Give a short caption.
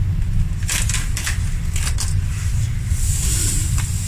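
A packet of instant yeast being opened and handled, with a few faint sharp crackles of the packet.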